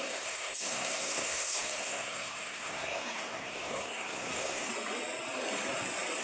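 Steady rush of river water and the wash of a small 4x4 pushing slowly through it, with a couple of brief clicks about a half and one and a half seconds in.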